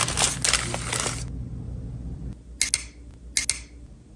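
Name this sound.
sprue cutters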